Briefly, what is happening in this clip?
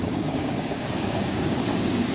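Steady, loud rumble of the Fujiyama steel roller coaster's train running on its track.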